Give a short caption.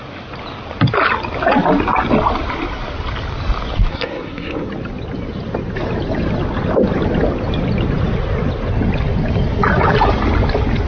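Canoe being paddled on calm water: paddle strokes dipping and splashing, with a few sharp knocks.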